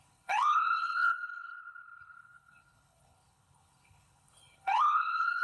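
Siren giving two short rising wails about four seconds apart. Each one sweeps up quickly, holds a steady high tone and then fades away.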